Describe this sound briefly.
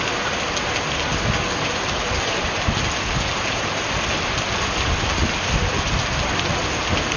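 Heavy rain pouring steadily onto parked cars and the street.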